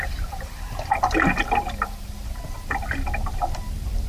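Seawater slapping and gurgling against a boat hull over a steady low wind rumble on the microphone, with a few sharp clicks and knocks, the loudest about a second in.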